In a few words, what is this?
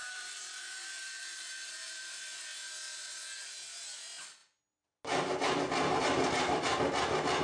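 saw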